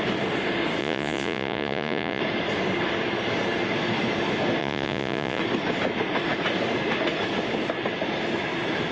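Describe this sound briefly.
Diesel-hauled freight train of hopper wagons approaching and rolling past on a curve.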